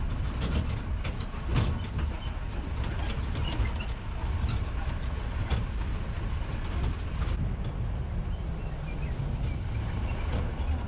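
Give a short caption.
Jeep driving over a rough off-road dirt track: a steady low rumble from the engine and tyres, with frequent rattles and knocks from the body bouncing on the bumps.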